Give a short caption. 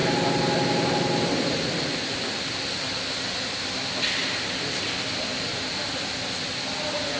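CNC plasma tube-cutting machine running: a loud, steady hiss with a high steady whine.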